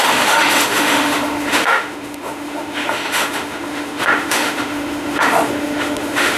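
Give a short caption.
Puppies nosing and pushing a plastic bowl about on a tiled floor: irregular clacks, knocks and scrapes.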